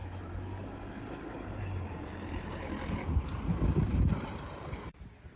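Cab-over camper truck driving up and past, its engine hum and road noise growing louder and loudest about four seconds in. The sound cuts off abruptly near the end.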